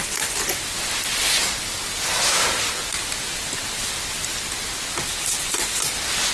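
Scattered clicks and taps of plastic and metal laptop parts being handled as the display lid is worked loose from the base at the hinges, with a soft rubbing sound about two and a half seconds in and a quick run of sharper clicks around five and a half seconds in.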